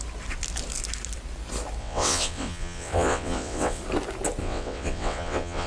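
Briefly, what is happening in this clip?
Close-miked mouth sounds of a man biting into a slice of pizza and chewing it: a steady run of small crunches, with a few louder ones, over a low hum.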